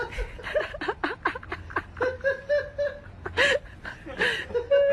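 A person laughing in short repeated bursts, with a few longer drawn-out notes.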